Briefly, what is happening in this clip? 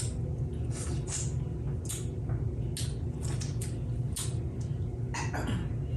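Eating snow crab legs up close: irregular sharp snaps and wet clicks from cracking shells and chewing, a dozen or so spread through, over a steady low hum.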